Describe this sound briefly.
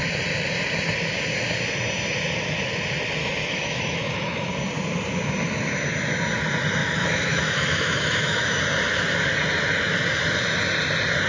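Small model-jet turbine (JetMunt M70XBL) running as the RC L-39 sits and taxis on the runway: a steady high whine over a broad rush of exhaust.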